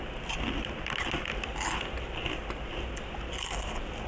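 Crisp crunching of chicharon being bitten and chewed, heard close up in a few crackly bursts, the sharpest about three and a half seconds in.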